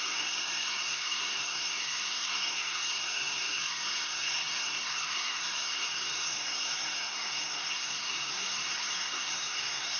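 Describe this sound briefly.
Electric stand mixer switched on.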